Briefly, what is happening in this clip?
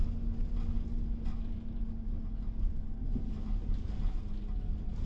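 Alexander Dennis Trident Enviro400 double-decker bus heard from inside while driving: its diesel engine and gearbox running.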